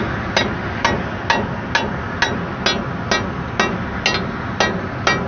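Ribbed steel rod (rebar) tapped upright against a concrete bridge deck, a sharp ringing strike about twice a second. This is a rod sounding test, listening for the hollow note of hidden delaminations under the surface.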